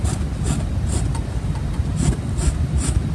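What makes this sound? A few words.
marker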